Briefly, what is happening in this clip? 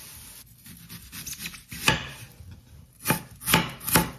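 A black plastic bag crinkling as it is unwrapped.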